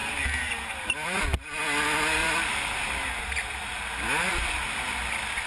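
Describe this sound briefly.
Motocross dirt bike engine revving up and down as the rider works the throttle through the gears.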